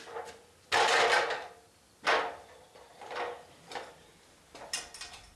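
Aluminium ladder clattering and knocking as it is moved and propped against a steel beam, then lighter knocks as it is climbed. The loudest clatter comes about half a second in, a second strong knock follows about a second in, then several fainter ones.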